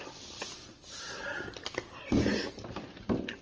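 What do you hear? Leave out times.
Eating at a table.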